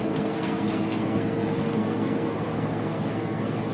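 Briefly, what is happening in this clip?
Volvo B7RLE bus's rear-mounted diesel engine running steadily, heard from inside the passenger cabin, with scattered light rattles and clicks from the bus body.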